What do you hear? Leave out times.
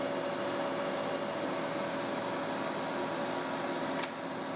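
TOS SN40C lathe running under power, its geared headstock and 7-1/2 hp main motor giving a steady, loud gear whine.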